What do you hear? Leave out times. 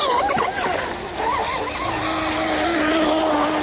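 Fast electric RC boat running on the water, its brushless motor whining.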